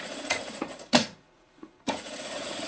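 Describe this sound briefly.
Fabric being shifted and handled.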